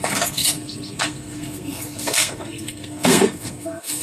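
A few short clicks and knocks of tools and parts being handled inside an opened photocopier during disassembly, the loudest about three seconds in, over a faint steady hum.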